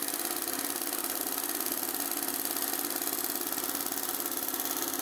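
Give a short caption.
Embroidery machine running steadily as it stitches gold thread onto fabric, a continuous even mechanical whirr.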